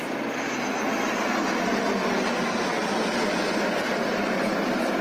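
Steady engine roar of a low military flypast: a transport aircraft flanked by fighter jets passing overhead, swelling slightly about a second in and holding loud.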